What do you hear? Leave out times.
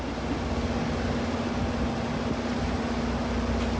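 Steady hum of an idling train's engine, holding one low tone.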